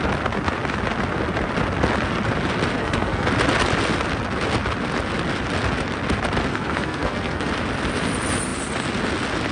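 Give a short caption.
Wind rushing and buffeting over a phone's microphone held out of the window of a moving car: a loud, steady roar of air with road noise under it.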